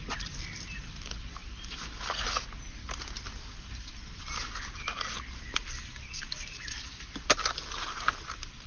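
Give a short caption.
Soil in plastic plant pots being worked by hand and with a small hand cultivator.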